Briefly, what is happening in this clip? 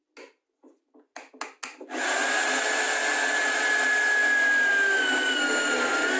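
Homemade drill press motor running while a spade bit bores into a clamped wooden block, its whine wavering in pitch a few times.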